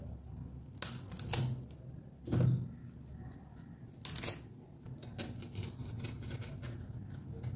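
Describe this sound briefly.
Kitchen knife slicing the tough peel off raw green bananas on a wooden chopping board: a handful of sharp cuts and knife knocks on the board, with the peel scraping and tearing.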